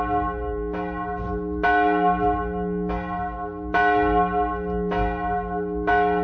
Rte de Roubaix, Lecelles, France - Lecelles - église
Lecelles (Nord)
église - Volée automatisée - Cloche aigüe